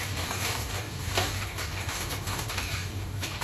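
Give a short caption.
Plastic-gloved hands rubbing bleaching paste through a mannequin's long hair.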